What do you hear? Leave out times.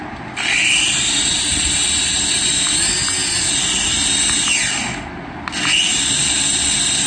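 Toy RC helicopter's small electric motors spinning its rotors, a high whirring whine.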